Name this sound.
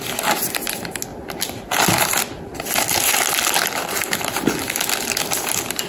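plastic bag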